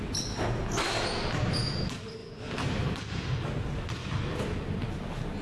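Basketballs bouncing on a hardwood gym floor, a series of sharp thuds about a second apart, with a few short high sneaker squeaks on the court in the first couple of seconds.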